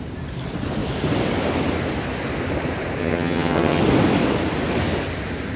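Small sea waves breaking and washing up a sand beach, the surf swelling about a second in and loudest around four seconds, with wind rumbling on the microphone.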